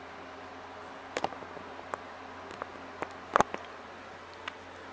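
Handling noise from a camera held close to the face: scattered short clicks and knocks over a steady hiss, the loudest a double knock about three and a half seconds in.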